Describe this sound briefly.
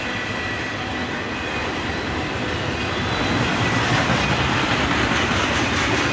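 Intermodal freight train's cars rolling past on the rails.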